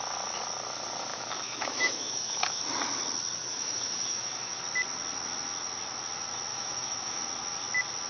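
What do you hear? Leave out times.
Insects trilling steadily at two high pitches.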